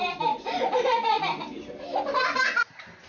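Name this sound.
baby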